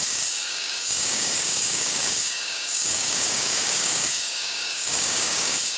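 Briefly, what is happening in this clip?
DeWalt FlexVolt cordless 12-inch sliding miter saw running at full speed with a steady whine, its carbide-tipped wood-cutting blade cutting a titanium rod.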